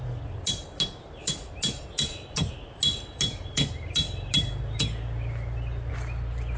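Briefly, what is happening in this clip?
A hammer drives a stake into the ground at the foot of an awning pole. Two blows come first.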